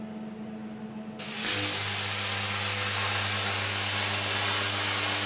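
Plasma cutter with a new nozzle cutting 1 mm sheet metal: about one and a half seconds in, the arc starts with a loud, steady hiss of air and a low buzz underneath.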